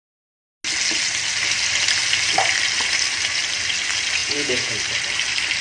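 Spice-marinated Indian mackerel shallow-frying in hot oil in a non-stick pan: a steady, loud sizzle that cuts in suddenly about half a second in, after a moment of silence.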